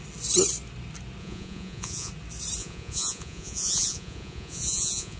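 Small 3D-printed plastic chassis parts being handled and worked by hand, giving about six short, scratchy rubbing and clicking sounds as the newly fitted steering arm is moved to check it turns freely.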